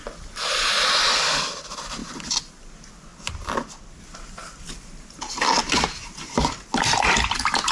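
Paintbrush rinsed in a jar of water: a brief swishing of water about half a second in, then irregular splashes, drips and light taps in the second half.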